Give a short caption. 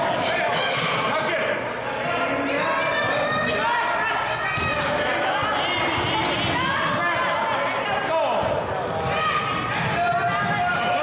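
Basketball being dribbled on a hardwood gym floor during a youth game, amid many voices of players and spectators, all echoing in a large hall.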